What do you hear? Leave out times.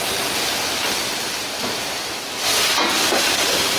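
Food sizzling in a wok while it is stir-fried, with a metal ladle scraping and knocking against the wok many times over the sizzle.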